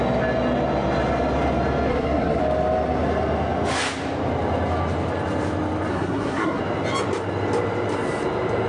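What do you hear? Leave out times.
NJ Transit commuter train pulling into the station.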